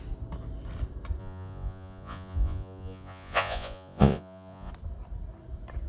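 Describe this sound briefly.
Handling noise from a plastic pistol-grip RC transmitter being turned over and fiddled with: scattered clicks, taps and light knocks.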